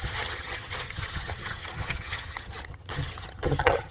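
Aluminium foil crinkling as hands fold and press it down around a tray, with a few soft thumps on the wooden board and wind rumbling on the microphone.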